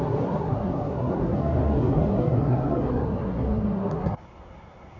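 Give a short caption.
Steady low rumble of interstate traffic passing overhead, heard from inside a concrete tunnel beneath the highway.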